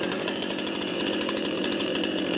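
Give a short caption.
Stihl chainsaw's two-stroke engine idling steadily.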